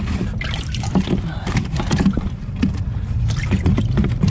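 Water sloshing and splashing in a boat's livewell as a hand moves among the live crappie, with water spraying into the well. A steady low hum runs underneath.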